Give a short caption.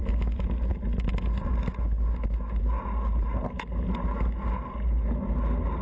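Mountain bike riding fast over dirt singletrack, heard from a camera mounted on the bike: loud wind rumble on the microphone over the tyres rolling on the trail, with a constant clatter of small knocks and rattles from the bike over rough ground.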